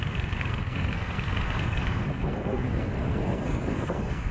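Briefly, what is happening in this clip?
Motorcycle on the move.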